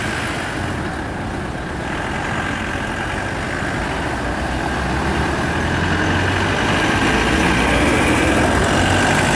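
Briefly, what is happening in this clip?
German police two-tone siren (Martinshorn) on police vehicles making an emergency run.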